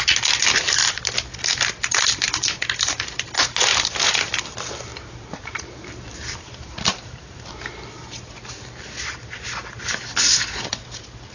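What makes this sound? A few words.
card pack wrapper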